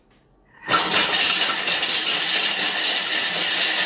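Bimby (Thermomix) TM6 kitchen machine starting about a second in and running at speed 7, its blade chopping chunks of Parmesan coarsely in the steel bowl with a loud, steady noise.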